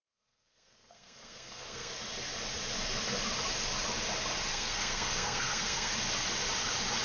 Walking Holme Urinals
The constantly flushing urinals. Walking Holme